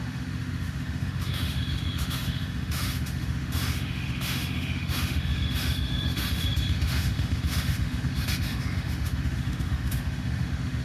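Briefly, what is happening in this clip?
Cabbage being sliced into fine shreds.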